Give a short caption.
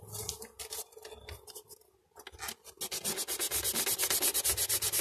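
Fingers rubbing pastel on paper in quick back-and-forth strokes, blending the colour.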